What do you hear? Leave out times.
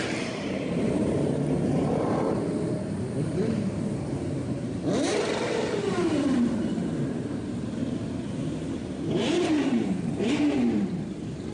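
Motorcycles and scooters riding past one after another, engines revving as they pull by, their engine notes falling in pitch as each one passes.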